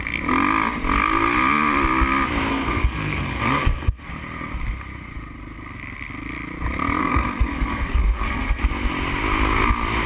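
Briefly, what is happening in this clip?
Motocross bike engine, heard from onboard, revving up and dropping back again and again as the rider accelerates and shifts through the gears, over a steady low rumble of wind on the microphone.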